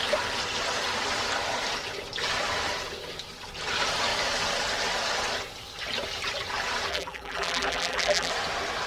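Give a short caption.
Kitchen faucet spray splashing onto a cured salmon fillet and into a stainless steel sink and metal bowl as the cure is rinsed off under cold water; the splashing rises and falls as the fillet is moved in and out of the stream.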